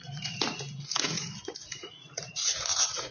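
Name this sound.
plastic wrap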